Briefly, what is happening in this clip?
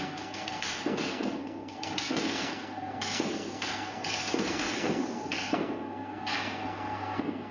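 Hammer blows struck over and over at an uneven rhythm during construction work, over a steady low hum.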